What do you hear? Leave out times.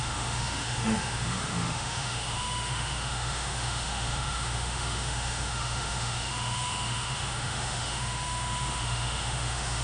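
Electric hair clippers running steadily as they cut through thick, grown-out hair.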